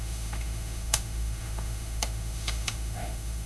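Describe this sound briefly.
Scattered, irregular sharp clicks and taps of hard plastic as a Nerf blaster with a GoPro camera mounted on it is handled and turned, over a faint steady low hum.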